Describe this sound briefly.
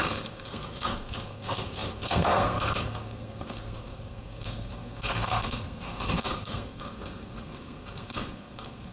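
Irregular clicking and tapping from a small animal moving around a wire cage and picking at seed in a plastic feeder, with a few quick rattling runs of clicks.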